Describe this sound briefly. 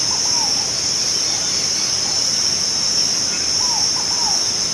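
A steady high-pitched insect chorus.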